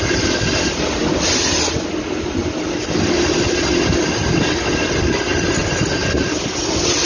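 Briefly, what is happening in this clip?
CNC lathe cutting a 30 mm pitch helical groove with a 5 mm wide OD grooving tool: a steady machine hum.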